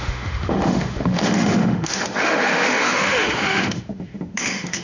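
Cordless drill running in bursts as it backs screws out of a wooden canoe deck, the motor whirring under load, with a sharp click about four and a half seconds in.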